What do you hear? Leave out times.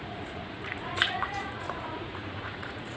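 Eating rice and curry by hand: wet squishing of the food between the fingers and mouth clicks and lip smacks as a mouthful is taken and chewed.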